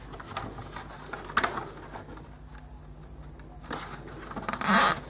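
Small plastic zip ties being handled and threaded through holes in a plastic RC car body shell: faint scattered clicks and rustling, with a louder brief scrape near the end.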